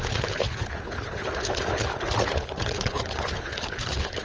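Kaabo Mantis electric scooter ridden over a rough dirt track on hybrid tyres: a steady low rumble of tyres on the ground and wind on the microphone, with constant small rattles and knocks from the ride.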